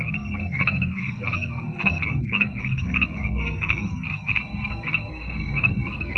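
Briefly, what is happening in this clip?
A chorus of frogs calling at a lake at night: many short croaking calls overlapping in a dense, steady stream, over a low steady rumble.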